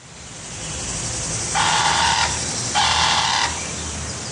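Rainforest ambience fading in, with two loud buzzing insect-like calls in the middle, each under a second and about a second apart, over a steady low hum.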